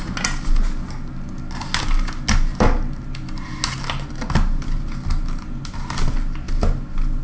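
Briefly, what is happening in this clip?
Hands opening a hockey card box and handling the packs and cards inside: scattered clicks, taps and rustles of cardboard and wrappers, with some tearing, over a steady low hum.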